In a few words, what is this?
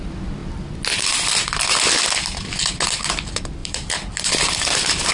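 plastic bag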